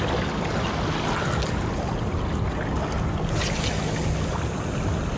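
Steady seaside ambience of wind and water with a faint low steady hum, during a cast and retrieve with a spinning rod.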